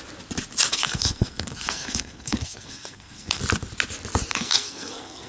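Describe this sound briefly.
Green A5 copy paper being folded and creased by hand into a paper airplane: irregular crinkling rustles and sharp creasing snaps.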